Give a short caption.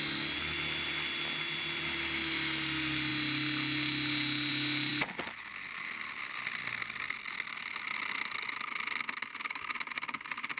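Align 600 Pro RC helicopter flying with a loud steady whine of motor and rotor.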